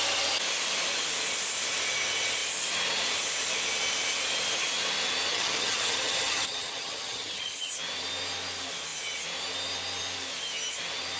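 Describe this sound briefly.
Makita circular saw motor, driving an 8 1/4-inch finishing blade under a homemade table saw, starting and running up to speed.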